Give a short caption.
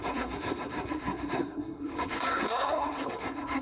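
A red onion being grated on a handheld steel grater: rapid rasping strokes in three runs with short pauses between, the grater's end resting in a steel pan that gives a metallic ring.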